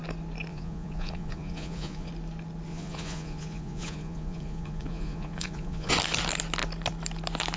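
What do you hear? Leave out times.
Close-up chewing of a shawarma wrapped in grilled lavash, with small wet mouth clicks.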